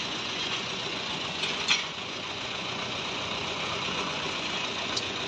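Tow truck's engine idling steadily during a wheel-lift loading, with a single sharp knock about one and a half seconds in.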